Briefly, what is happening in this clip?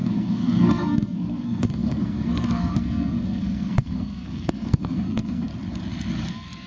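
Aerial firework shells bursting in a dense barrage.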